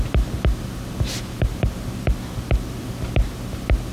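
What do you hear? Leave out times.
A stylus tip tapping on a tablet's glass screen during handwriting.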